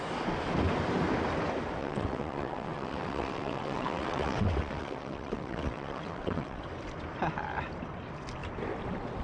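Kayak paddle strokes and water splashing and lapping around the hull on choppy river water, with wind buffeting the microphone. A few low thumps stand out, the strongest about half a second in and again about four and a half seconds in.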